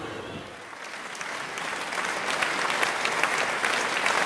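Audience clapping, the applause swelling about half a second in and then keeping up steadily.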